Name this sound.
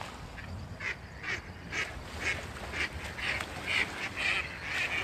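waterfowl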